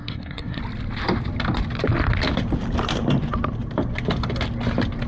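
Freshly landed sheepshead flopping on a boat's deck: a run of sharp, irregular slaps and knocks starting a little over half a second in, over a low steady rumble.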